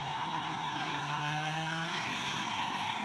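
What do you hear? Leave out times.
Powered parachute's engine and propeller running.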